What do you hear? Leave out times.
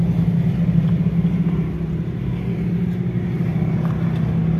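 A motor vehicle's engine running steadily, a low even hum with no change in pitch.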